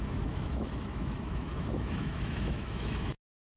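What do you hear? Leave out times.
Steady road and wind noise of a moving car, with wind buffeting the microphone.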